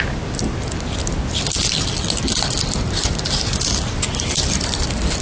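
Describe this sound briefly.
Dry pinecones handled and scratched close to the microphone: irregular sharp clicks and crackles of the scales.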